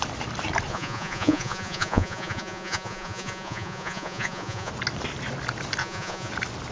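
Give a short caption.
A puppy lapping milk from a metal bowl.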